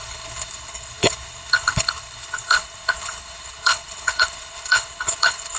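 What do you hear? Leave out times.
Screw plate cutting a thread on a tiny screw blank held in a chuck.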